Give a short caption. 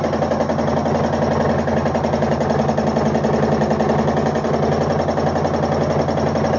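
Domestic sewing machine running steadily at speed while free-motion quilting, with the stitch length set to zero.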